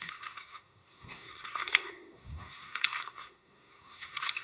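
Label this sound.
fennel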